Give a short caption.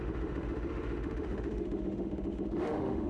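Aprilia RSV4 Factory's V4 engine through an SC-Project CRT exhaust, revving and pulling through the gears while riding. Its pitch climbs steadily and drops sharply at each gear change.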